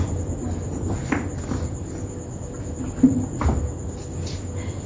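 Steady high insect trill, like crickets, going on without a break, with a few soft knocks and scrapes a little after one second and between three and four seconds in as garden pots are handled.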